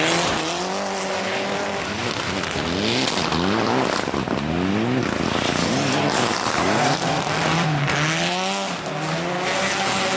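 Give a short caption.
Mitsubishi Lancer Evolution rally cars' turbocharged four-cylinder engines revving hard, one car after another, as they drive through a tight corner on snow-covered tarmac. The pitch climbs again and again and drops off sharply at each gear change or lift of the throttle.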